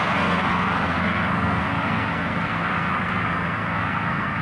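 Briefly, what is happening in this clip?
Quint fire engine pulling away.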